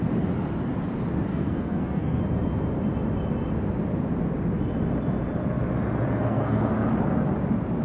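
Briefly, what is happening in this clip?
Busy city street traffic: a steady wash of passing cars and tyre noise.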